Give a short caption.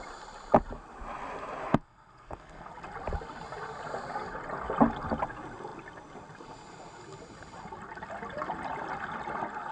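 Underwater scuba-dive ambience through a camera housing: the diver's regulator breathing.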